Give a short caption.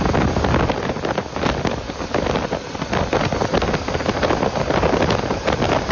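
A motorcycle riding along a gravel road, its engine and tyres under heavy, gusting wind noise on the microphone.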